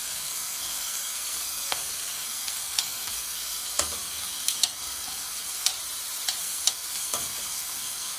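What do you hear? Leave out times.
Maguey flowers, onion and chiles frying in oil with a spoonful of asiento (pork lard drippings) in a stainless steel pan, a steady sizzle.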